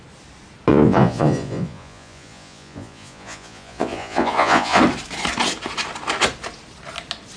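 Hard objects handled on a wooden workbench: a sudden clatter of metal about half a second in, then a quick run of knocks and taps, thinning to a few light taps near the end.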